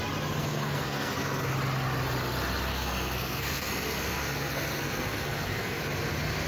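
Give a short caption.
Traffic on a busy city road: the steady engine and tyre noise of passing vehicles.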